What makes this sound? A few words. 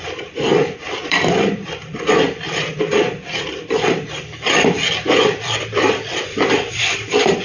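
ladle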